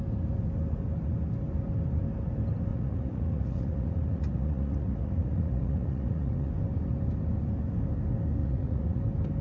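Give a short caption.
Cabin noise aboard an Airbus A319-132: a steady low rumble from the IAE V2500 turbofan engines and airframe, with a constant hum tone above it and no rise or change in loudness.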